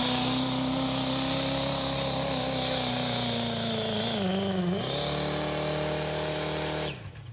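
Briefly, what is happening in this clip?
Diesel pickup engine under full load pulling a weight-transfer sled.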